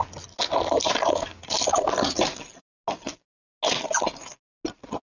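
Foil trading-card pack wrapper crinkling and tearing as it is opened by hand. A dense run of crackles lasts about two seconds, then a few short separate crinkles follow.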